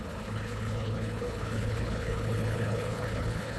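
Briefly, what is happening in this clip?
Diesel truck engines running steadily under load as heavy trucks climb past at close range, one after another.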